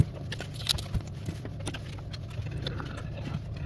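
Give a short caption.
Scattered clicks, taps and light clatter of disassembled smartphone parts being picked up and set down on a silicone repair mat, over a steady low hum.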